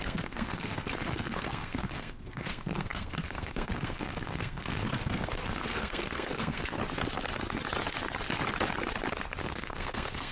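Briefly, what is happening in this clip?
Crisp packet being crinkled and rustled, a loud, dense run of crackles that goes on without a break.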